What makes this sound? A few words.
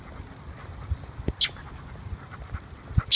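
bird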